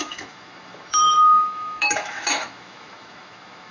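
A utensil clinking against kitchen bowls: a few light clicks at the start, one sharp ringing clink about a second in that rings on for almost a second, then a quick run of shorter clinks.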